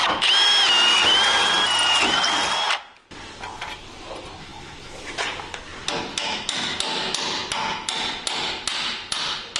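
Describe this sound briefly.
A cordless drill bores a hole through metal tubing.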